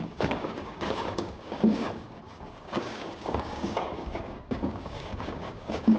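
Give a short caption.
A flexible, foam-backed linoleum floor mat being handled and shifted into place on a truck cab floor, rustling and scraping against foil-faced insulation, with a few brief bumps and knocks among the rustling.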